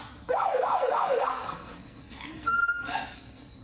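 Siren-like whooping: about five quick rising-and-falling pitch sweeps in a row lasting about a second, followed near the end by a short steady whistle-like tone.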